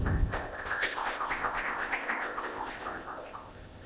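Applause from a small group clapping by hand. It swells within the first second and fades away near the end.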